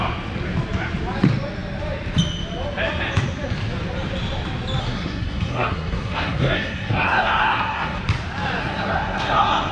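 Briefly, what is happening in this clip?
Indoor volleyball play in a large, echoing gym: repeated sharp smacks of hands hitting the ball and the ball bouncing on the hardwood floor, with players' indistinct calls and chatter. A steady low hum of the hall runs underneath.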